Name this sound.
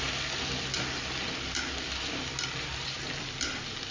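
stir-fry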